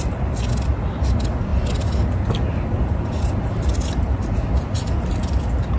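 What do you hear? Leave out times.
Paring knife scraping and slicing the skin off a potato by hand: a run of faint, irregular short strokes.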